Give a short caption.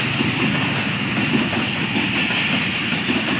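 Passenger train coaches rolling past close by at about 40 km/h: a steady, loud rumble and rattle of steel wheels on the rails.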